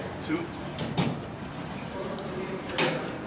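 Otis elevator doors sliding, with a clunk about a second in and another near the end, over a faint high whine.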